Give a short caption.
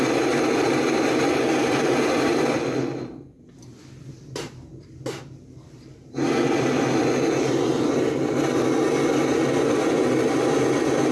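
Gas torch flame burning steadily against a steel part held in a vise, heating it so it can be shrink-fitted onto a chilled shaft.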